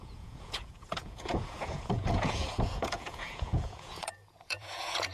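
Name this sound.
boat deck knocks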